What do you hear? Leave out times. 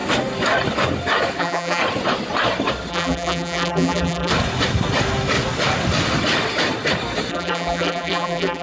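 Soviet L-class 2-10-0 steam locomotive L-2198 chuffing as it pulls a passenger train away: sharp exhaust beats that come quicker as it picks up speed. The beats grow duller and fainter as the train moves off.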